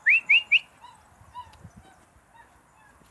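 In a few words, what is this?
whistling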